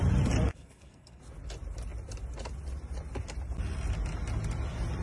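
Scattered light clicks and taps of plastic dashboard trim and a car radio head unit being handled and fitted, over a low rumble. A louder low hum cuts off abruptly under a second in.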